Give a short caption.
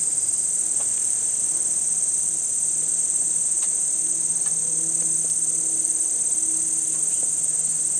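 Insects buzzing in one steady, unbroken high-pitched drone.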